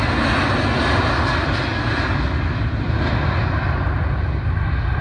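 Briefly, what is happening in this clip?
Boeing 737 airliner's twin jet engines running at high power as it speeds down the runway.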